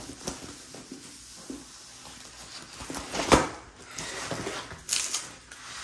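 Rolled diamond painting canvas being unrolled on a wooden table: rustling and crinkling as it is handled, with a sharp slap about three and a half seconds in as it falls open, then another brief crinkle about five seconds in.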